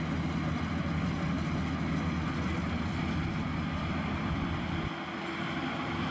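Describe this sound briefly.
Maxxi Bimo 102L rice combine harvester running steadily under load while cutting and threshing rice, a loud engine hum with the machinery's rattle on top. The level dips briefly a few times.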